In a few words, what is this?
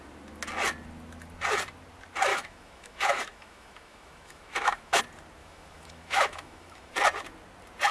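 file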